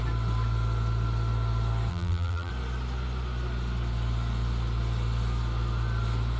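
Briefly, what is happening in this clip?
Case 770EX Magnum backhoe loader's diesel engine running under load as the backhoe digs. Its note rises and falls several times with the hydraulic load.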